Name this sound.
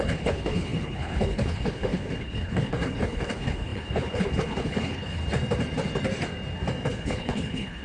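freight train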